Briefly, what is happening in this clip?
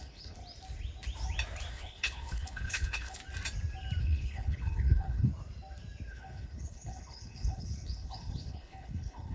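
Birds calling.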